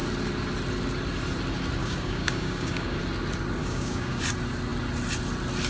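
Steady low drone of a ship's running machinery, with a few faint clicks over it.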